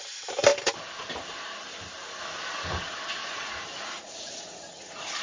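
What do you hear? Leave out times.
Running water spreading across a tiled bathroom floor and flowing down a floor drain, a steady hiss with scattered small clicks and splashes.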